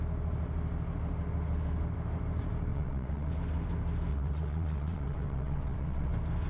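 Fishing boat's engine running steadily with a constant low drone.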